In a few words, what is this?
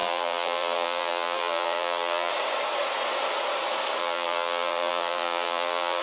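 vacuum cleaner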